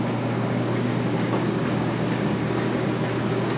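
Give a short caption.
Steady low hum and even airy rush of a kitchen's ventilation fans.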